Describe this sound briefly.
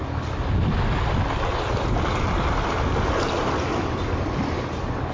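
Small waves washing and splashing against the jetty's rocks, with wind buffeting the microphone.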